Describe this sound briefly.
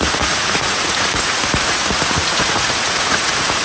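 Steady rain falling on the leaves and gravel trail of a deciduous woodland, with many separate drops ticking sharply and irregularly close by.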